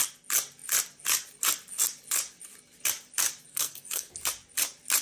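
Black pepper grinder being twisted, a steady run of short dry clicks about three times a second.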